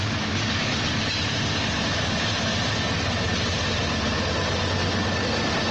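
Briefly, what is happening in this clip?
Heavy freight train going by: several BNSF diesel locomotives working under load on a heavy coil-steel train, with a steady engine sound and the cars rolling past on the rails.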